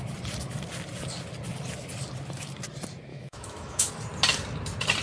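Footsteps and handling noise from carrying an old stand fan's head, with light clicks, over a steady low hum. The sound cuts out briefly about three and a half seconds in, and a few sharper clicks follow.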